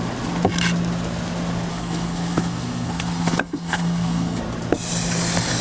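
Motor-driven rotary drum screener for worm castings running with a steady low hum while compost is pushed into it with a wooden paddle. A few sharp knocks, and a rustle of material near the end.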